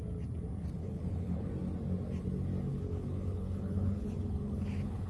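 A steady low mechanical rumble with a hum at a few fixed pitches, and a few faint short ticks over it.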